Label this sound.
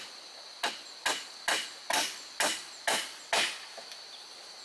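wood striking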